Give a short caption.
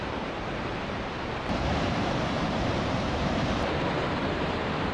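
Rushing white water of the Soča river pouring through a narrow rock gorge, a steady hiss of water. Its loudness jumps up or down suddenly several times.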